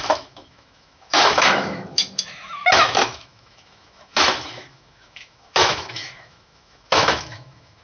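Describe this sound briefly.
Repeated hard strikes smashing a red plastic canister vacuum cleaner.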